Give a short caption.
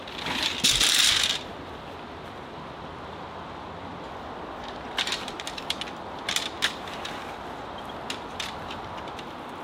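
A tent being pitched by hand.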